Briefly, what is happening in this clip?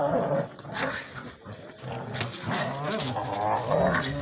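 Two guard dogs, one a German Shepherd, growling in repeated rough bouts as they bite and tug at a decoy's padded bite sleeve and bite suit in attack training.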